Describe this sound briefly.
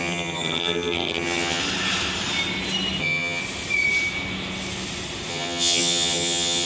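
Osaka Metro subway train running alongside the platform.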